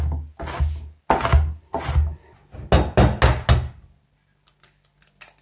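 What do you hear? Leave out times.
Crofton chef's knife chopping onion on a plastic cutting board.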